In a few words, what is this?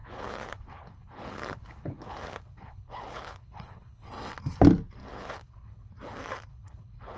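chewing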